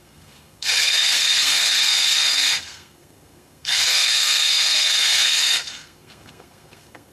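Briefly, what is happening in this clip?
Small electric motor whirring through the gear train and positive-motion cams of a LEGO Technic mechanical 8-segment display, with a steady high whine.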